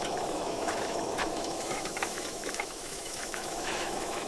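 Portable gas cooking burners running with a steady hiss, with faint scattered ticks.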